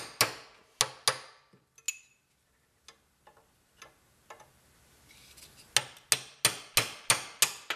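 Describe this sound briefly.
Hammer blows on a cold chisel cutting old, hard, brittle babbitt out of a steam engine's cast-iron main bearing housing.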